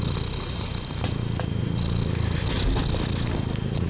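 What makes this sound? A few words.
cat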